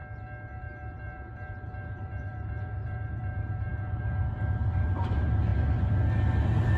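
Amtrak GE P42DC diesel locomotives approaching at speed with the horn held in one long chord, its pitch dropping as the lead unit passes near the end. Under it, the rumble of engines and wheels grows louder, and a rush of passing train joins about four and a half seconds in.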